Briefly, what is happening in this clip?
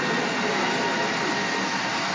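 Steady background noise of a busy exhibition hall.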